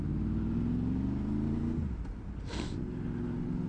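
Honda VFR motorcycle's V4 engine pulling under acceleration, its pitch rising for about two seconds, dipping as it changes up a gear, then running on at a steadier pitch. A brief hiss cuts in near three seconds in.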